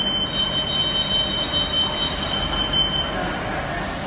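Steady machinery noise from an automated PCB plating line. A high thin whine runs over it and fades out about three seconds in.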